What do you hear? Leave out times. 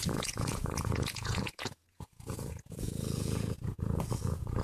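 Cat purring up close against a phone's microphone, with licking and fur rubbing on the phone making crackly clicks.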